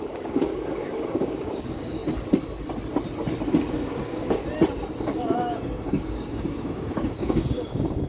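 Passenger train's coach wheels running over the rails, heard from an open coach doorway: a steady rumble with rapid clicks of wheels over rail joints. A high, steady wheel squeal starts about one and a half seconds in and stops just before the end.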